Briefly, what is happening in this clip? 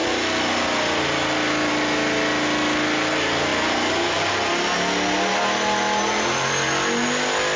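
Single-turbo LS3-based V8 making a full-load pull on an engine dyno on 12 psi of boost.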